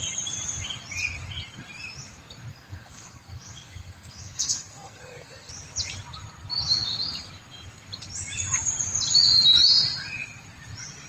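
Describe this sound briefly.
Wild birds chirping and calling.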